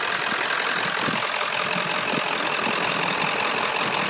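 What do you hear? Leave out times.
Ford 7.3-litre Powerstroke turbo diesel V8 idling steadily, heard close up in the open engine bay.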